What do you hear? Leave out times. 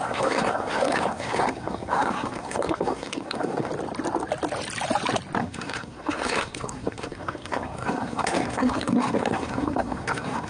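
Water trickling and splashing, with small irregular knocks and clicks, as a muddy toy truck is washed.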